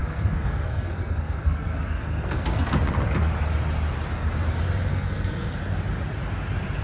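Steady low outdoor rumble with a faint, steady high-pitched tone above it, and a few light clicks about three seconds in.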